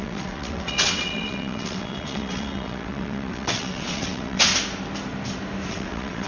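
A steady low machine hum, broken by three sharp knocks: the first about a second in, the others near the middle. Two faint short high beeps come in the first half.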